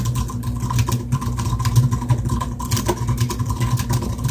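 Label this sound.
keyboard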